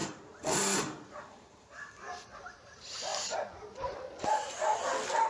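Dogs barking: two loud barks about a second apart at the start, then quieter, higher-pitched barks and yelps keep coming from about two-thirds of the way in.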